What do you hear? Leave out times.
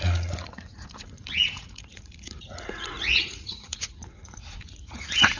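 Dogs biting and chewing a fresh green plant stalk held out by hand.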